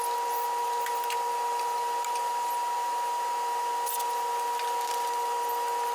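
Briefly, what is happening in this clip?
A steady hum of two pitches, one an octave above the other, with faint scattered clicks and taps.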